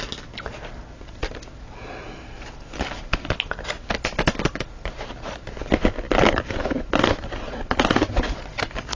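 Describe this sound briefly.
Crinkling and crackling of a plastic blister pack of dry-erase markers being handled and torn open.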